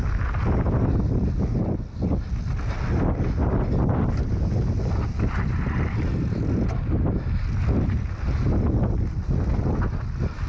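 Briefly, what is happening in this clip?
Wind buffeting an action camera's microphone during a fast mountain-bike descent, with the tyres rumbling over the dirt trail and the bike rattling over bumps in frequent short knocks.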